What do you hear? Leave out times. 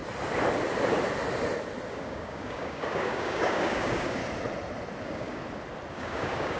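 Wind-driven waves breaking and washing up a sandy river shore.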